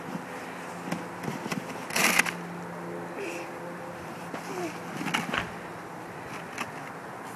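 A child's small plastic snow shovel scraping and crunching in snow and ice, a few faint scrapes and clicks with one louder, short scrape about two seconds in, over a faint steady hum.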